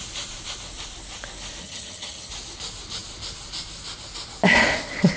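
Soft tissue rubbing back and forth over inked card stock, a faint, steady papery swishing as the ink is wiped and blended. Near the end a sudden louder sound and a few short voice-like sounds break in.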